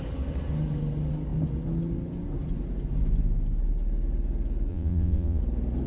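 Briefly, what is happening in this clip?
Car driving, heard from inside the cabin: steady low engine and road rumble.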